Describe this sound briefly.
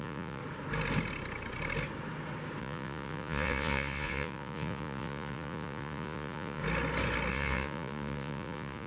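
Farm tractor's diesel engine running steadily under load during a beach boat launch.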